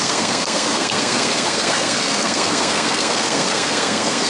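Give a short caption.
Stream water running steadily in a continuous rushing wash.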